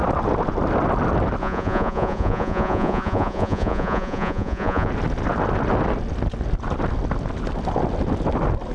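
Wind buffeting the microphone of a mountain bike's camera on a fast downhill, over the tyres crunching on loose gravel and rock and the bike rattling over bumps.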